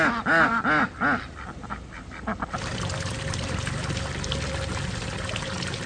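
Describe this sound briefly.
Ducks quacking, about ten loud calls in quick succession.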